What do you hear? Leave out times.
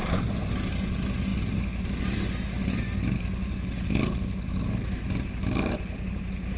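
An ATV engine idling steadily close by, with the engines of other ATVs revving now and then at a distance as they ride through deep water.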